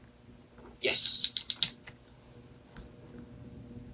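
A quick flurry of clicks at a computer about a second in, lasting under a second, as a video on screen is skipped ahead; otherwise faint room tone.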